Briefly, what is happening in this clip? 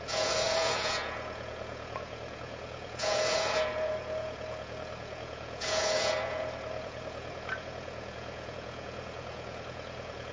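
PTO-driven circular saw bench run off a grey Ferguson tractor, the blade spinning steadily with the tractor engine running.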